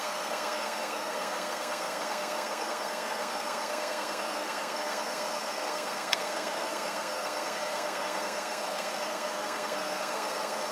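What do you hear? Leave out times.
Steady hiss with a faint hum throughout, broken by a few scattered sharp crunches as a Shar-Pei puppy chews a raw chicken rib.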